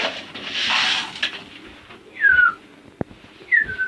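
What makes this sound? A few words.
grain pouring, whistle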